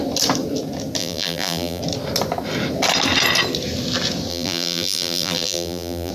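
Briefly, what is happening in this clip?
Scattered sharp clicks, knocks and clatters of metal and plastic as a chainsaw is stripped by hand, its sprocket cover, guide bar and chain being taken off. The clicks come at irregular intervals over a low steady background noise.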